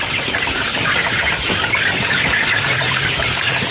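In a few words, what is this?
chicks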